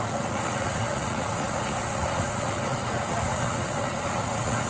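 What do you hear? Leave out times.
Whirlpool front-loading washing machine running its cycle: a steady hum with an even rushing noise.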